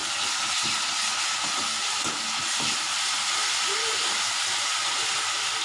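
Sliced onions sizzling steadily in hot oil in a metal kadai, with a spatula stirring them and scraping the pan a few times.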